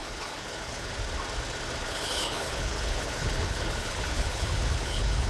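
Diesel engine of a 70-ton crane running with a low rumble that grows steadily louder, and a brief high squeak about two seconds in.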